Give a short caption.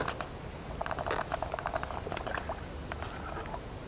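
Steady high insect drone from the mangroves, with faint irregular clicks and small splashes as a hooked fish is reeled in close to the bank on a baitcasting reel.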